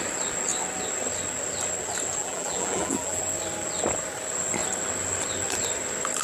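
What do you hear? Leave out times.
Eating sounds, chewing and a few light clinks of a spoon against dishes, over a steady high-pitched insect drone with faint repeated chirps.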